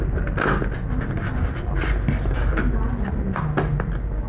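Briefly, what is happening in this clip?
Lens hood being fitted and twisted onto a camera zoom lens: light scraping and rubbing with several small clicks as the hood and camera are handled.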